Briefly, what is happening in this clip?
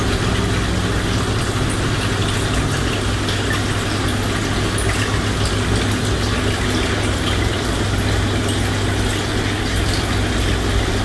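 Steady background noise: an even hiss over a low hum, with faint trickling water and a few light ticks.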